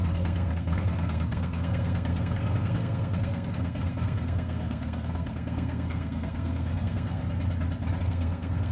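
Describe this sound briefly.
Harley-Davidson Twin Cam 110 V-twin of a 2010 Softail Convertible CVO idling steadily through slip-on mufflers.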